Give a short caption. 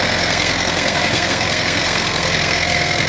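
Mahindra Yuvo 575 tractor's four-cylinder diesel engine running steadily while it drives an Aambal straw baler from its PTO through paddy straw, the baler's machinery adding to the engine sound.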